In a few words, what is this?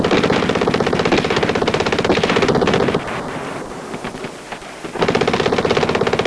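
gunfire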